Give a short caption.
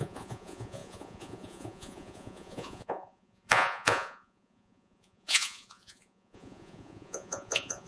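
A wire whisk stirring flour in a glass bowl with soft scraping.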